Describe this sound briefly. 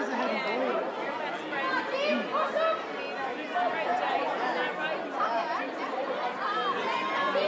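Crowd of spectators talking and calling out all at once, many voices overlapping in a large hall.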